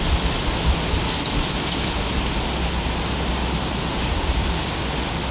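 A bird's quick run of high chirps about one and a half seconds in, with a few fainter chirps a few seconds later, over a steady background hiss and low rumble.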